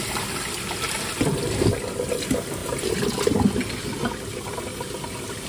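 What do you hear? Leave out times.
Young radish greens rustling and their stems snapping as they are picked over by hand in a stainless steel sink, with two sharper knocks.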